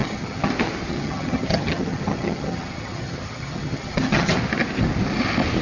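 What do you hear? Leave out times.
Aerial fireworks display: shells bursting in a rapid, irregular series of bangs over a continuous rumble.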